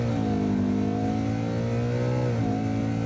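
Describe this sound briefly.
Whipple-supercharged 5.0 Coyote V8 of a 2018 Mustang GT at wide open throttle, heard from inside the cabin.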